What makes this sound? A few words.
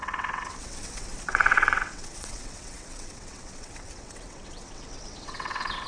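frog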